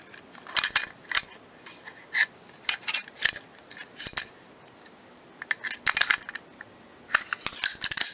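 Steel parts of an M16A1 bolt carrier and charging handle clicking and scraping against the upper receiver as they are slid into place by hand: short clusters of sharp metallic clicks every second or so.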